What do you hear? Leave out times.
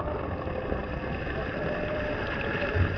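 Swimming-pool water sloshing and splashing around a person moving in it, with wind noise on the microphone and a faint wavering tone underneath.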